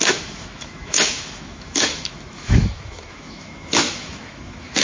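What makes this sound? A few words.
slime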